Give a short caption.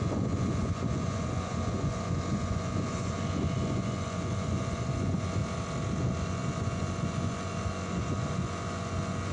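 Gravity-feed paint spray gun spraying paint, a steady hiss of compressed air, with an air compressor running steadily underneath.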